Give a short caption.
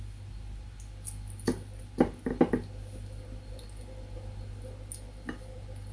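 Light clicks and taps of fingers and chicken bones against a ceramic plate as boiled chicken is pulled off the bone.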